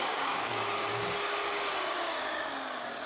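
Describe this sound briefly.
Safety Speed Panel Pro 2 vertical panel saw starting abruptly and running as its circular blade crosscuts a sheet of plywood from top to bottom.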